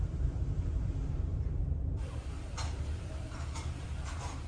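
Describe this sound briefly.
Steady low hum of the ferry's engines and machinery through the ship's interior.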